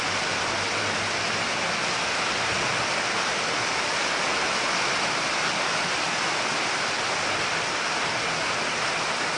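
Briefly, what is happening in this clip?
Heavy downpour: a steady rush of rain pouring onto the street and the awning.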